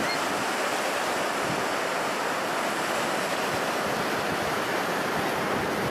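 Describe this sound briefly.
Ocean surf breaking and washing up the beach.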